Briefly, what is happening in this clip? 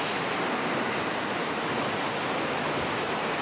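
Steady, even rushing noise with no separate sounds in it, like wind or the distant din of a city.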